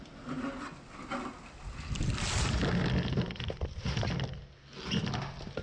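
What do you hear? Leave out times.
A wheelbarrow load of split birch firewood being dumped: the barrow rattles as it is tipped.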